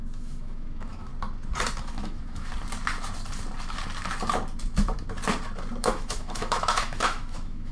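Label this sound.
card pack wrapper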